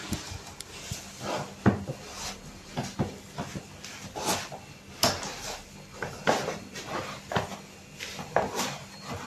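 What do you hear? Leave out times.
Irregular soft knocks, scuffs and rustles of running shoes being pulled on and set down on a wooden floor.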